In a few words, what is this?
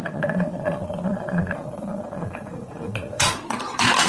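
marble run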